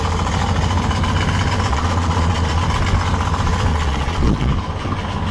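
Boat outboard motor running steadily at an even pitch.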